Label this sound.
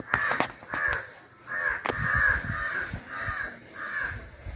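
crow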